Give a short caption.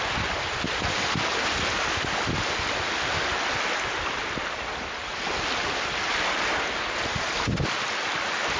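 Wind over choppy open water: a steady rushing hiss, with several low bumps of wind buffeting the microphone.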